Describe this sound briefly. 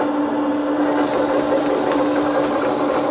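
Magom 330D RC hydraulic excavator running: the Servonaut SMB sound module's simulated diesel engine plays through the model's speaker over the steady hum of its hydraulic pump as the boom and upper structure work.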